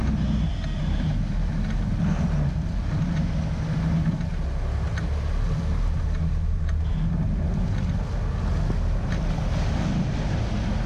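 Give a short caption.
Sportfishing boat's engines running steadily, a continuous low rumble, with water churning along the stern and wind on the microphone.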